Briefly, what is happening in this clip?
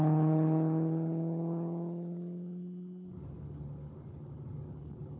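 Volkswagen MK6 GTI's turbocharged 2.0-litre four-cylinder running through a COBB turboback exhaust, accelerating with the pitch rising and falling through the revs.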